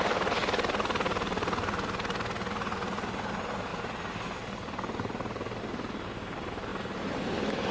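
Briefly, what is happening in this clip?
Light turbine helicopter with a Fenestron tail rotor hovering low: steady rotor and turbine noise with a constant whine.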